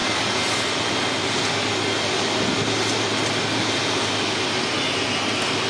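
Steady mechanical drone and rush from the passing cruise ship MS Maasdam's engines and ventilation fans, carried across the water.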